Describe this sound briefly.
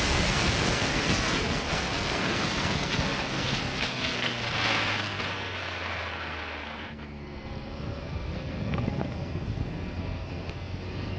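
Wind rushing over an action camera's microphone on a moving 2005 BMW K1200S, with the bike's inline-four engine running underneath.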